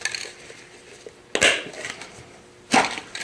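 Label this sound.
spray can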